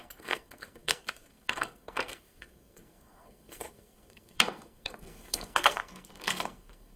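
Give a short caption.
Close-miked cracking and snapping of cooked snow crab shells and legs being broken apart by hand, mixed with wet eating sounds.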